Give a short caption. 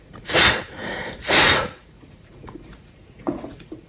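Scattered light taps, clicks and rustles of gloved hands setting small resin prints onto a UV curing box's plastic turntable, with a faint steady high whine underneath.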